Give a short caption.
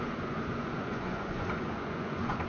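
Trolza-5265.00 Megapolis electric trolleybus on the move, heard from inside the passenger cabin: a steady running noise from the vehicle and the road.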